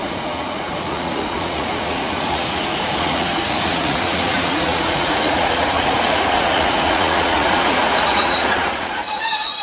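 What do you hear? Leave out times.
Northern Rail diesel multiple unit running into the station, growing louder as it comes alongside the platform.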